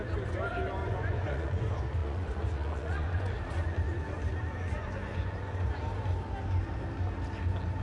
Friedrichstraße, Berlin, Deutschland - sound of demonstration
Friedrichstr. Berlin, sound of 1000s of people in the street, during a demonstration about climate change
(Sony PCM D50, Primo EM172)
Berlin, Germany, 1 December 2018